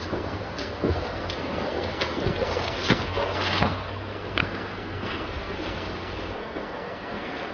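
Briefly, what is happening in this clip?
Shallow rocky creek rushing and gurgling over stones, heard close to the water's surface.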